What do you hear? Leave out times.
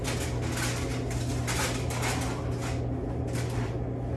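Irregular clicks and knocks of metal tongs and cookware being handled, over a steady low hum.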